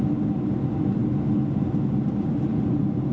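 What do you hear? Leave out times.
Steady cabin roar of a Boeing 747-400 jet airliner in flight, engine and airflow noise heard through the fuselage from a window seat over the wing, with a faint steady tone above the low rumble.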